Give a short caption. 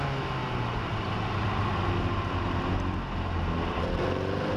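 Formula Vee race car's air-cooled Volkswagen flat-four engine at racing speed, heard onboard.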